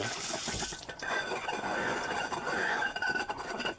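Water from a kitchen tap runs onto a ceramic bowl and stops abruptly about a second in. Fingers then rub the rinsed bowl, giving repeated squeaks, the sign that the grease has been stripped and the bowl is squeaky clean.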